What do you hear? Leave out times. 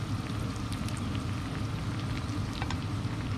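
Wontons deep-frying in hot oil in a small metal pan: a steady sizzle, with a few light clicks through it.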